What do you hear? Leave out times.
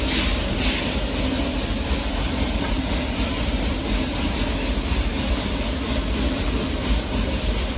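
Steam locomotive working steadily with rapid, even exhaust beats.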